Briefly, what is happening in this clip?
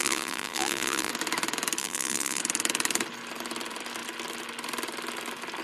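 Stainless-steel mesh strainer rattling and tapping against the rim of a pan as it is shaken to drain blended chile sauce through the mesh.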